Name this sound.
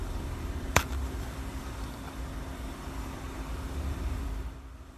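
room noise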